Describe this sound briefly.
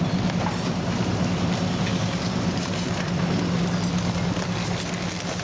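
Rear-loader garbage truck's diesel engine working its packer hydraulics.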